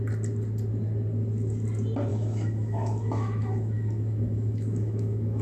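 Thick, syrupy amla murabba being spooned into a glass bowl, with soft wet squishing, a few light clicks and one sharp tap about two seconds in, over a steady low hum.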